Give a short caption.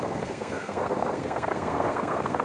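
Steady wind noise on the microphone over breaking surf, with the voices of many beachgoers talking in the background.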